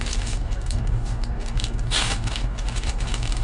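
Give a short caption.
Foil trading-card pack wrappers being torn open and crinkled by hand.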